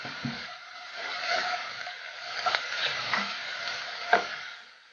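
Onions, curry leaves and spices frying faintly in a non-stick pot while being stirred with a wooden spatula, the spatula knocking against the pan a few times.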